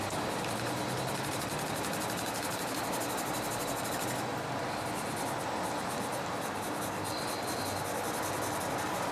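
Red coloured pencil scratching on paper in quick back-and-forth hatching strokes. The strokes come fastest and most even from about one and a half to four and a half seconds in, then turn slower and less regular. A single sharp tick comes just under half a second in.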